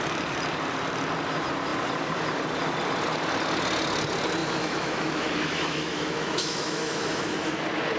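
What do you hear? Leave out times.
Road traffic of motorbikes, cars and lorries passing, with a steady engine and tyre noise.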